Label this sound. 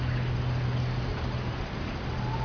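ambience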